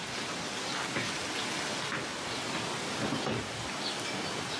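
Steady outdoor hiss with a few light knocks, and a louder thump about three and a half seconds in, as a person climbs aboard an aluminum bass boat resting on its trailer.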